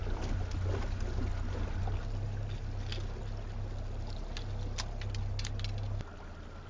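Outboard motor on a small fishing boat running with a steady low drone, together with water noise. A few sharp clicks come in the second half. The drone drops off suddenly near the end.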